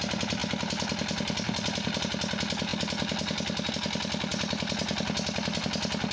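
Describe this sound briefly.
Single-cylinder Petter diesel engine running steadily with an even, fast beat as it drives a tubewell pump, with water pouring and splashing from the delivery pipe into a concrete tank.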